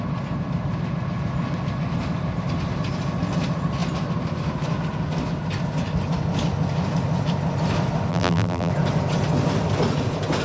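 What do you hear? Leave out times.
Diesel switcher locomotive running as it approaches pulling covered hoppers, growing steadily louder.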